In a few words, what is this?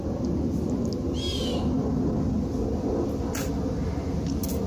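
outdoor ambience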